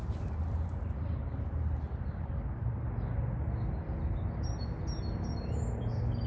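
Small birds chirping, a quick run of short high calls beginning a little past halfway, over a steady low rumble.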